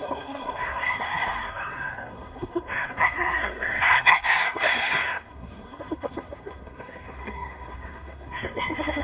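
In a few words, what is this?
rooster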